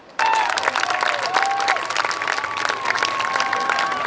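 Crowd applauding, starting suddenly about half a second in, with a few long held calls heard over the dense clapping.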